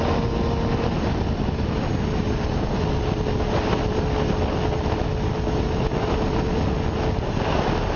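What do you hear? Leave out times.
1992 Honda CBR250RR's 250 cc inline-four engine, fitted with a Musarri aftermarket exhaust, running at near-steady revs while the bike rides along, under heavy wind rumble on the microphone.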